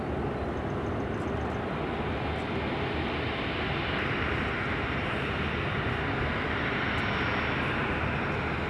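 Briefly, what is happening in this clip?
Boeing 737 Classic's CFM56-3 turbofan engines: a steady jet rumble and hiss that grows gradually louder as the aircraft draws nearer.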